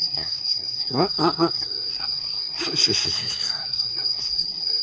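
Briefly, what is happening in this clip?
A steady, high-pitched insect drone, with a few short calls over it.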